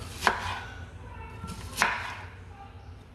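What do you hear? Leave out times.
Kitchen knife cutting through an onion and knocking on a cutting board.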